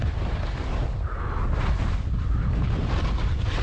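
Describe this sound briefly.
Skis scraping and hissing through chopped, firm snow in a string of quick turns, under a heavy low rumble of wind buffeting the camera's microphone.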